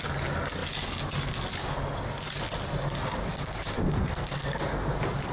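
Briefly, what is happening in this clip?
Dry spice rub being sprinkled over raw pork belly slices laid on butcher's paper: light pattering and crinkling of the paper, with a few louder rustles.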